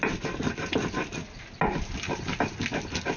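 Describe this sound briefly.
Chile being ground on a stone metate with the mano, stone scraping over stone: a few sharp knocks.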